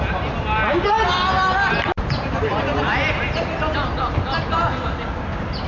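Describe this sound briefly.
Outdoor football match: players' voices calling and shouting across the pitch over a steady low background, with a few short knocks of the ball being kicked.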